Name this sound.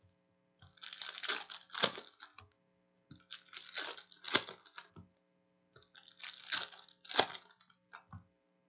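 card pack wrapper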